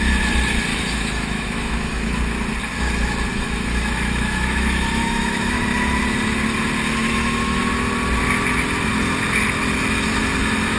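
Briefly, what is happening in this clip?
Go-kart engine heard onboard at racing speed.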